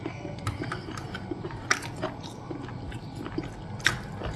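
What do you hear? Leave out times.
Metal spoon and fork clicking and scraping on a plastic tray as food is gathered up, with chewing and biting between the clicks.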